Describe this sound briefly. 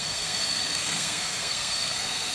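Ol49-59 steam locomotive hissing steadily.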